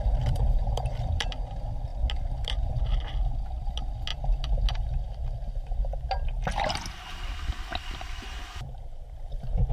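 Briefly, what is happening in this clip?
Muffled underwater rumble of churning water in a waterfall pool, heard through a camera held below the surface.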